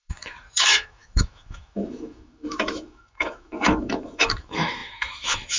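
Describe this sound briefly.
Metal clicks, clanks and scrapes of a socket wrench and steel links as the three-point hitch linkage of a Ford 8N tractor is disconnected by hand.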